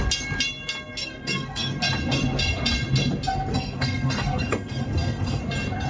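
Narrow-gauge steam train's passenger coach rolling along, with a rapid, even clatter over a steady low rumble.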